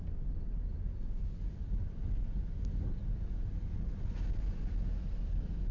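Nissan Serena cabin noise while driving on a wet road: a steady low rumble of engine and tyres, with a few faint ticks.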